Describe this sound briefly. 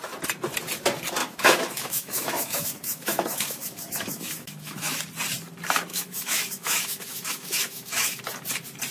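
Metal shovel blades scraping and clinking against bricks and rubble, with loose bricks and debris clattering, in quick irregular strokes.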